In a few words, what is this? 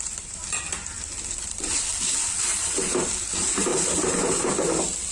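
frying pan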